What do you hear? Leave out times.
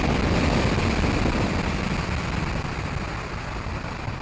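Heard from on board a high-power rocket.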